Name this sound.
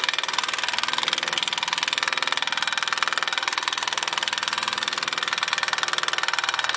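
impact wrench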